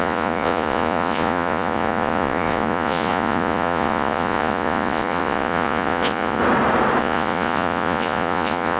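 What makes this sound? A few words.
head unit beep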